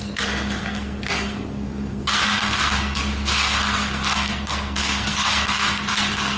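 Fingers rummaging through a bowl of loose glass and plastic beads: a rapid clattering rattle from about two and a half seconds in, after a few lighter clicks of beads being handled about half a second in.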